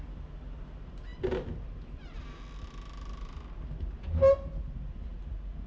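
Wooden wardrobe doors being opened: a short creak, then a drawn-out hinge squeal that slides down and holds one pitch for over a second, followed by a sharp knock as the door swings back.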